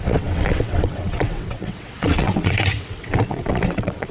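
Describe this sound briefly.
Handling noise from a camera being picked up and moved closer.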